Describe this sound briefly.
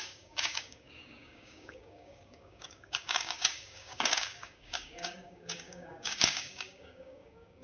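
A 3x3 Rubik's cube being turned quickly by hand: rapid, irregular clicking and clacking of the plastic layers, in bursts of several turns with short pauses between them.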